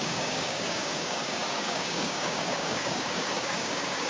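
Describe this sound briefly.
A stiff-bristled brush scrubbing a soapy car tyre in quick repeated strokes.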